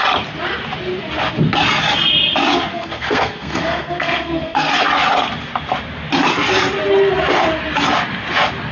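Perforated metal spatula scraping and stirring semolina in a metal pan, in repeated uneven strokes about once a second. The semolina is being roasted in ghee together with fried dry fruits.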